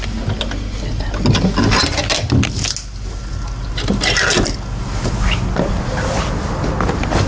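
A wooden-framed glass garden door being unlocked and opened: two clusters of sharp clicks and rattles, the first about one and a half seconds in and the second near the middle, then a single click a second later.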